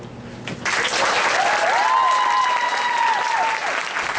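Audience applauding, starting about a second in, with a few voices cheering over it.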